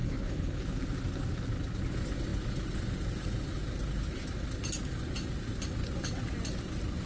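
A vehicle engine idling steadily as a low rumble, with a run of about six light clicks, roughly two a second, in the second half.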